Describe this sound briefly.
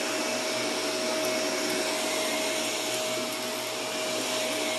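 Upright vacuum cleaner running steadily on carpet: a constant motor whine over rushing air, changing a little as the head is pushed along.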